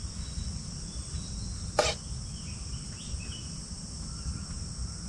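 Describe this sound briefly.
Steady high-pitched drone of insects with birds chirping now and then, over a low outdoor rumble. Scattered light clicks and clinks of a utensil against a metal cooking pot and plate, a few sharper ones spread through.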